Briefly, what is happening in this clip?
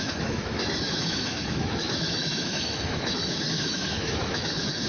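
Freight train of tank cars rolling past close by.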